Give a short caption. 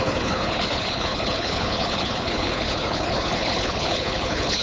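Homemade engine-driven circular sawmill ripping a log lengthwise, running steadily under load. A high cutting whine drops out and comes back a few times as the log is fed through the blade.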